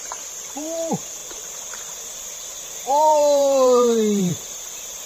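A steady high-pitched drone of insects, with a man's wordless voice over it: a short "hm" about half a second in, then a long "hmmm" that falls in pitch from about two and a half seconds in.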